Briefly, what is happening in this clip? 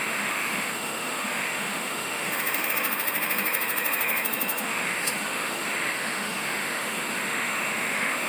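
Dense, steady chorus of calling insects.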